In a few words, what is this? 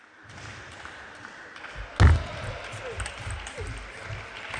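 table tennis ball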